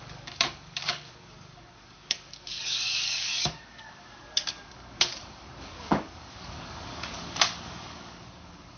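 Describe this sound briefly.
Glass cutter scoring clear sheet glass along a straightedge.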